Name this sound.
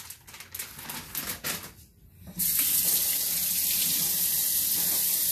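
faucet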